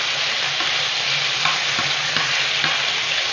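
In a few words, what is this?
frying chicken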